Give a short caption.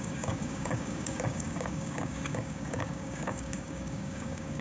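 Two kittens eating wet cat food from a glass dish: an irregular run of small wet clicks and smacks from their chewing and licking.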